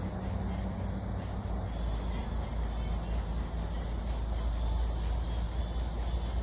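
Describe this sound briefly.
Steady woodland ambience: insects keep up a constant high-pitched drone over a low, even rumble.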